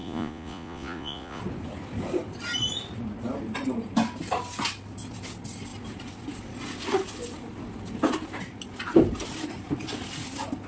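A person eating rice by hand from a brass plate: mouth and chewing noises with scattered small clicks and taps of fingers and food on the metal plate, over a faint steady low hum.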